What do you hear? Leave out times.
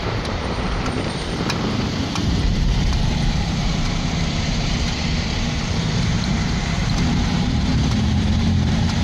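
Engine hum and road noise of a vehicle being driven.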